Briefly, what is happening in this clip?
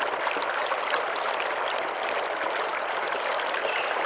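The slow-moving Merced River flowing: a steady sound of running water with small trickles and splashes.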